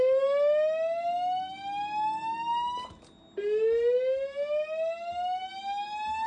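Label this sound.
fire alarm speaker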